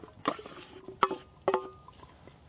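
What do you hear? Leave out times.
Cubed potatoes tipped off a steel plate into a cast iron skillet of melting suet, with knocks and scrapes of plate and food against the pan.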